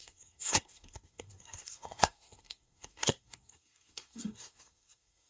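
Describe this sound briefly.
Slime squeezed and kneaded by fingers, giving off irregular sharp pops and clicks.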